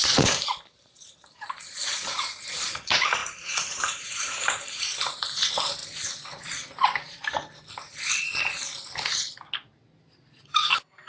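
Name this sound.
meat grinder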